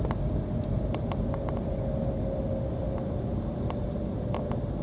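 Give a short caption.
Shanghai Maglev train heard from inside the passenger cabin while running at speed: a steady low rumble with a hum that slowly falls in pitch, and a few faint scattered ticks.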